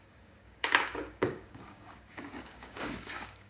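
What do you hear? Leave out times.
Cardboard Dell laptop box being opened and unpacked by hand: flaps, packing and plastic rustling and scraping, with scattered short knocks as pieces are lifted out and set down on the desk.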